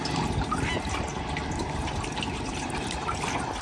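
Water trickling and dripping with small splashes as a wet fishing net is worked by hand over the side of a small boat.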